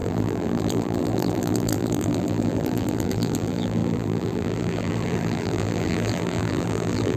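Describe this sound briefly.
A flock of feral pigeons feeding at close range: low cooing, wings flapping as birds shuffle and take off, and scattered sharp clicks.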